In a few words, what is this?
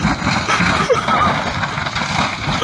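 wind noise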